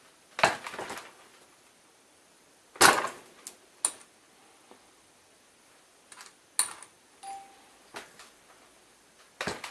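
Brass rifle cartridge cases and a Lyman reloading press being handled during case sizing: a handful of separate small clicks and clinks with quiet between them, the loudest about three seconds in.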